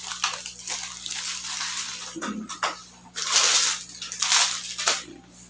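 Thin plastic carrier bag rustling and crinkling in irregular bursts as it is handled, with a few small clicks mixed in.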